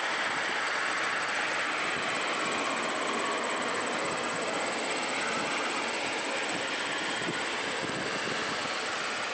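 Steady outdoor background noise: an even hiss with a faint high-pitched whine running through it, and one light click near the end.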